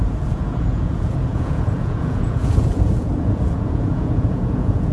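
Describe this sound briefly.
Steady road and engine noise inside the cab of a 2009 Chevy one-ton flatbed dump truck cruising at highway speed, with a low, even engine hum.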